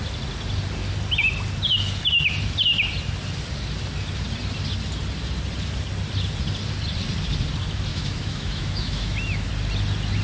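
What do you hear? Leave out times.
Outdoor creek ambience: a low steady hum.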